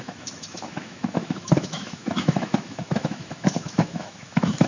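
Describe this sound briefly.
Hoofbeats of a Connemara gelding cantering on a sand arena.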